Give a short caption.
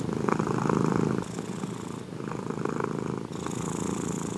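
Domestic cat purring close to the microphone.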